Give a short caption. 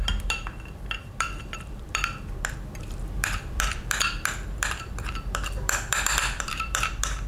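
Spoons and ceramic dishes clinking and scraping as seasonings are spooned over raw pork pieces in a ceramic bowl.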